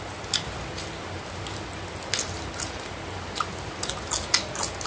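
Close-miked eating sounds of rice and dal eaten by hand: irregular wet clicks and smacks of chewing, with the squish of rice being mixed.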